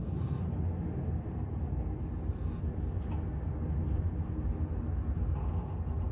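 Electric railcar running along the track, a steady low rumble of wheels on rails heard inside the driving trailer's cab, with a few faint ticks.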